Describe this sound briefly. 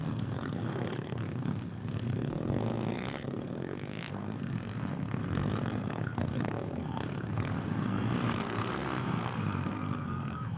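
Several motocross dirt bike engines racing on a dirt track, revving up and down in pitch as the bikes pass one after another.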